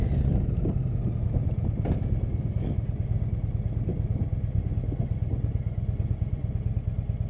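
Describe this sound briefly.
Indian motorcycle's V-twin engine running as the bike rides along.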